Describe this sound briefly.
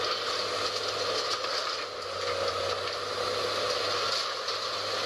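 Hydraulic demolition excavator running steadily while its grab tears at a metal-framed building, with occasional crunches and scrapes of metal and debris.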